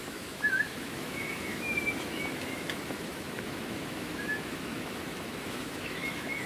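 Steady rain falling, with short, high bird chirps scattered through it, several in a quick run near the end.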